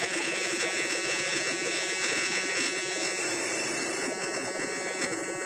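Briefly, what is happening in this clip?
Steady mechanical drone with a thin, high, constant whine over it, at an even level throughout with no separate knocks or impacts.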